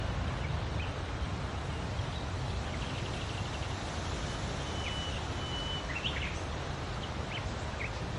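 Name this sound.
bird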